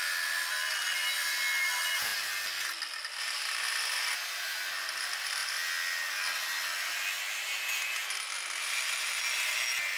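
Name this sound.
power tool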